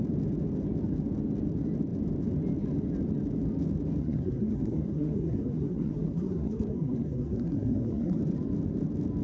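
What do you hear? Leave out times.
Steady cabin noise of a Boeing 737-800 climbing out after takeoff: its CFM56-7B engines at climb power and the rush of air past the fuselage, heard from inside the cabin, an even low rumble that does not change.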